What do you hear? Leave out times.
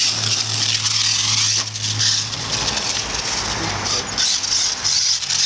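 HPI Savage Flux brushless electric RC monster truck running on 6S LiPo batteries across grass. Its high motor whine swells and fades repeatedly as the throttle comes on and off.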